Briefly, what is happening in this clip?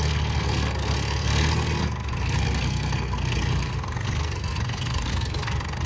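Two diesel tractor engines, an Eicher 557 and a Sonalika 750, straining at full throttle as the tractors pull against each other in a chained tug-of-war.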